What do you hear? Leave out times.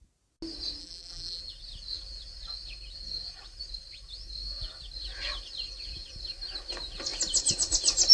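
Outdoor birdsong.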